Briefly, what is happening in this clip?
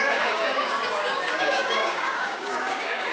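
Many wedding guests talking at once, overlapping chatter in a large banquet hall.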